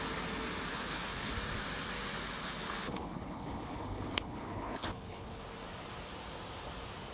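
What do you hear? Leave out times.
Street traffic noise, with cars passing.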